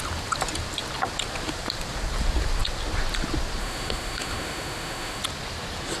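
A person chewing and eating braised chicken and cauliflower: irregular small wet mouth clicks and smacks, over a faint low rumble.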